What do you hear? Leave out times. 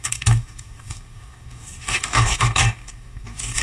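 Irregular light clicks and knocks of the parts of an opened plastic-cased power supply being handled: the toroidal transformer and the circuit board shifting in their black plastic housing, coming in small clusters.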